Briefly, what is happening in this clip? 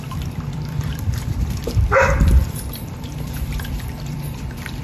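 Water sloshing and trickling as a dog pushes its face into a plastic kiddie pool.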